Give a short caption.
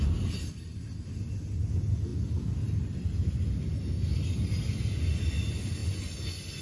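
Double-stack container freight train rolling past at close range: a steady heavy rumble of wheels on rail, with thin high-pitched wheel squeals at times.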